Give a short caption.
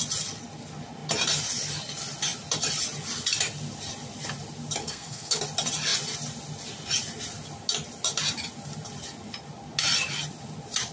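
Chicken pieces being stirred in a metal pot on the stove: a utensil scrapes and clinks against the pot in quick irregular strokes, over a light sizzle of the meat browning.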